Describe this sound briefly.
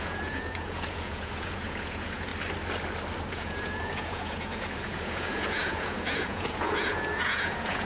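Steady low drone of the departing ferry Chetzemoka's engines across the water.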